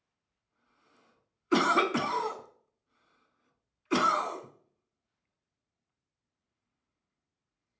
Sound effects > Human sounds and actions
Wheezy cough recorded with a Zoom H5studio.
cold, Zoom-H5s